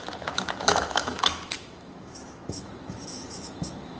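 Writing on a board: a quick run of scratchy strokes and taps for the first second and a half or so, then fainter, high-pitched strokes.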